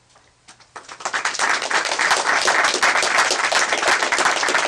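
Audience applauding: many hands clapping, starting about a second in and quickly building to full strength.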